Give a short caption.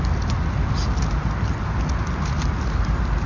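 Dry fallen leaves and grass crackling and rustling as a Yorkshire terrier sniffs and steps through them, many small irregular ticks over a steady low rumble.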